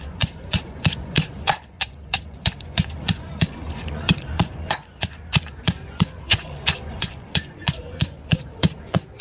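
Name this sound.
mortar and pestle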